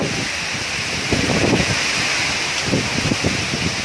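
Strong windstorm gusts tearing through leafy trees, the leaves rustling steadily. Gusts buffet the microphone in low rumbling blasts, strongest about one and a half seconds in and again around three seconds.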